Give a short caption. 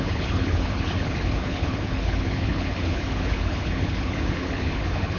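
Steady low hum and noise from an Enshu Railway 2000-series electric train standing still at a station platform, with a faint constant tone from its onboard equipment.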